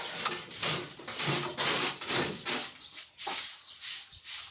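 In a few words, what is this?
broom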